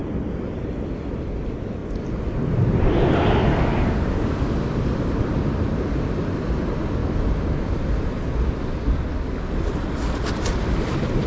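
Low, steady rumble of wind on the microphone, with a louder wash of noise about two and a half seconds in and a few faint clicks near the end.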